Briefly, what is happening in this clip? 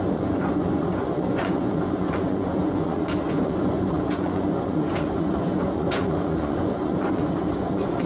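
Hoover VHV680C vented tumble dryer running: a steady motor and fan hum with the drum turning, and scattered light clicks and taps from the load of mixed fabrics tumbling inside.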